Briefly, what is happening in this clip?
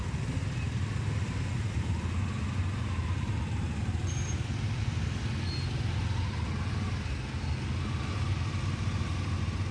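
Auto-rickshaw's small engine running with a steady low drone while riding in dense motorbike traffic.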